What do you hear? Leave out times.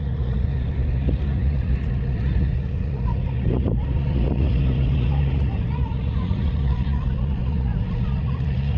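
An engine running steadily at one constant pitch, with faint voices in the background.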